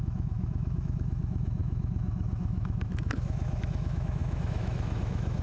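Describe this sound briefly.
Yamaha V Star 1300's V-twin engine idling at a standstill, a steady even pulse.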